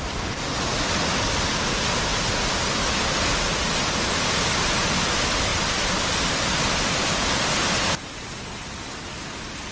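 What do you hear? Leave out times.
Falls Creek, a high-Sierra mountain creek at peak spring flow, rushing steadily over granite.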